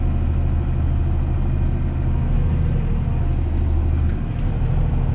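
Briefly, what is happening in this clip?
Valtra tractor's diesel engine running steadily under load, heard from inside the cab, as the tractor drives back and forth compacting a silage pile.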